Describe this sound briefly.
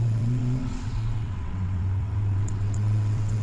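Honda Civic Type R's turbocharged 2.0-litre four-cylinder with an APEXi front pipe, N1 cat-back exhaust and PRL intake, pulling under acceleration.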